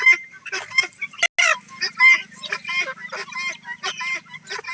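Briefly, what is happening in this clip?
Farm poultry calling: short calls repeated rapidly throughout, with a few louder calls.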